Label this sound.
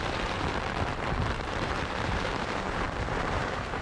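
wind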